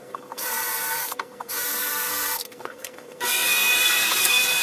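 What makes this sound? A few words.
drill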